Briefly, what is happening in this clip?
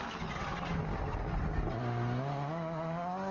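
Rally cars driven hard through tight bends, in three separate passes: the engines rev up and down through gear changes, dropping as they slow into a hairpin and climbing again as they pull away.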